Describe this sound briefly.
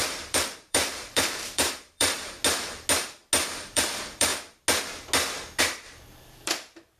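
Hammer blows on a bushing driver, driving a new bushing into a TH400 transmission's pump stator shaft.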